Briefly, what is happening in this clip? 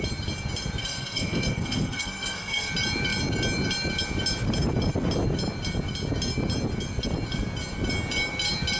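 Westinghouse Hybrid level-crossing bells ringing continuously with rapid, evenly spaced strokes while the boom gates are down. Trains pass over the crossing underneath.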